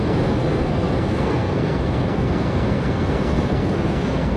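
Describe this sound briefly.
Freight train of boxcars, tank cars and covered hoppers rolling steadily across a steel trestle: a continuous, even noise of wheels on rail.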